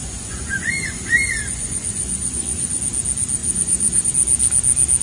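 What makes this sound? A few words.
bird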